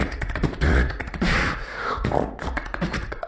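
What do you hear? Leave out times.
Solo beatboxing into a handheld microphone.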